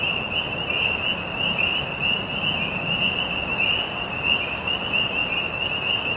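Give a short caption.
Outdoor nature ambience.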